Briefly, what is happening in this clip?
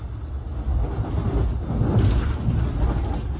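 Airport express train running at speed, heard from inside the carriage.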